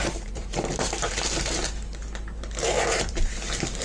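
Parcel packaging being opened by hand: tape and wrapping crinkling and tearing in irregular short rustles as it is pulled off a small box.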